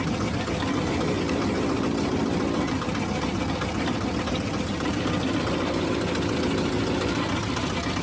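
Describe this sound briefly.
Motor-driven sugarcane juice crusher running steadily, its belt, pulleys and rollers crushing cane stalks.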